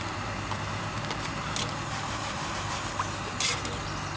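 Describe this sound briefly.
Outdoor camp cooking: a frying pan hissing over a small gas stove, with short clinks of utensils on the pan.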